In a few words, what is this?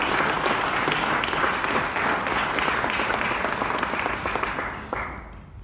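applause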